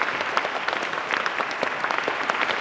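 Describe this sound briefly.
Audience applause.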